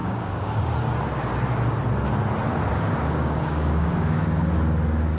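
Road traffic on a city street: vehicle engines humming and tyre noise, growing louder toward the end as a vehicle comes closer.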